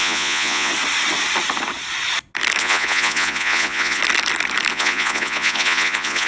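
Hurricane wind and rain, a loud, steady rushing noise. About two and a half seconds in it cuts off sharply and gives way to a second gust-filled stretch, where the wind buffets the phone's microphone with rapid crackling.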